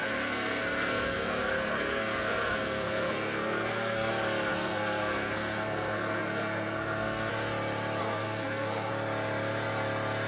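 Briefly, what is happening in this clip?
Small engine of a motorised pole-climbing machine revving up and running steadily as it drives the climber up a utility pole.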